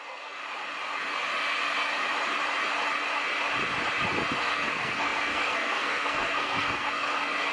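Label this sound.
hair dryer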